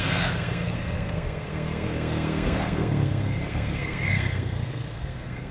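Motor engines running with a steady low hum; about halfway through, one pitch falls away.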